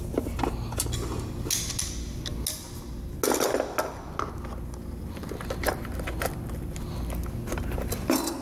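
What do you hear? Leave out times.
Handling noises as a pump cable is pushed through the hole in a hard plastic grinder-pump top housing: scattered clicks and taps.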